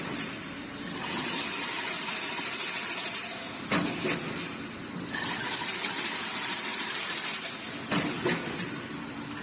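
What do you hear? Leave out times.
Automatic chain link fence machine running, bending wire into zigzag spirals and weaving them into diamond mesh.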